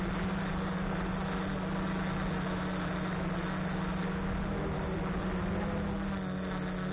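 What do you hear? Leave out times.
Brushless motors and propellers of an F450 quadcopter heard from its onboard camera: a loud, steady buzz with a strong hum.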